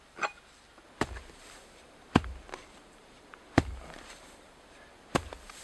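Axe blows chopping into turf and soil: four heavy strikes with a dull thud, roughly one every second and a half.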